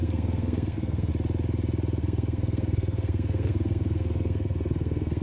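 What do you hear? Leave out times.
Kawasaki KFX 450R ATV's single-cylinder four-stroke engine running while under way, heard from on board, its pitch rising and falling several times as the throttle is opened and eased off.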